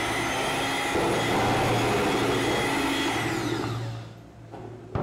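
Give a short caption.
Hand-held electric mixer running at speed, its beaters churning flour into butter cake batter in a steel bowl.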